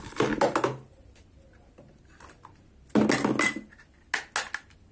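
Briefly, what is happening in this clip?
Hard plastic toy fruit and toy kitchen pieces clicking and clacking as they are handled and set down, in irregular taps and quick clusters.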